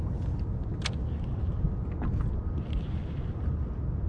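Steady low rumble of wind and water around a kayak, with a few light clicks and one sharp click about a second in.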